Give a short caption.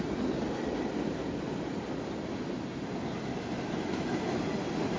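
Freight train's boxcars and tank cars rolling past: a steady rumble and clatter of steel wheels on rail that swells and eases as each car goes by.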